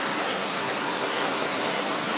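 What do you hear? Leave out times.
Water from a large multi-jet fountain falling and splashing into its pool.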